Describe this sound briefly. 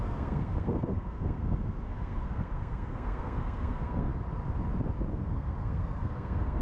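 Heavy wind buffeting the microphone of a camera travelling along the road, a dense uneven rumble.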